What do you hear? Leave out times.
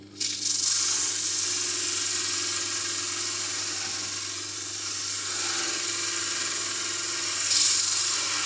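Tiny homemade disc sander running with a steady motor hum while a piece of hardwood is pressed against its sandpaper disc, giving a loud sanding hiss.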